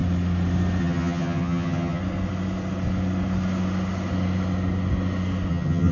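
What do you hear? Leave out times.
Kubota DC70 Plus rice combine harvester running under load while cutting and threshing.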